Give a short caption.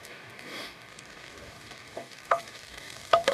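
Pita breads frying in butter in a cast-iron pan: a faint steady sizzle.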